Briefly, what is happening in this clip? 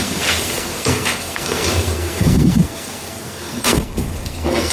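Old KONE-modernised elevator in use.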